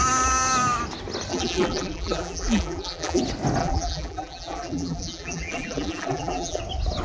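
One long, wavering bleat about half a second in from a penned flock of sheep and goats, then the flock's shuffling and scattered small knocks.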